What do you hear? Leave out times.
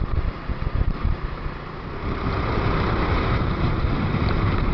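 Muffled wind and riding noise of a scooter moving through traffic, heard through a sealed waterproof action-camera case.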